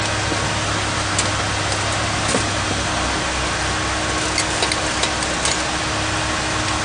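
Steady low hum with a few faint, sharp clicks and ticks scattered through it, a small cluster about five seconds in; the dragster's engine is not running.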